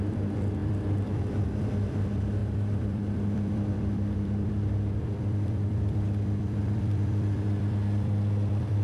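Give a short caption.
Bombardier Dash 8 Q400 turboprop at takeoff power, heard inside the cabin beside the six-bladed propeller: a loud, steady drone with a strong low hum.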